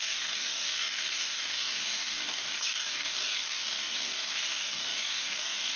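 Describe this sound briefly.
Floured burbot pieces deep-frying in oil in a cast-iron skillet.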